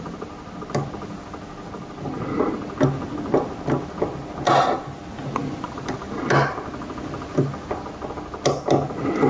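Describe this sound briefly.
A small steel hook pick working the pin stack of a padlock cylinder under bottom-of-keyway tension: irregular sharp metallic clicks as pins are lifted and set, with softer scraping between them.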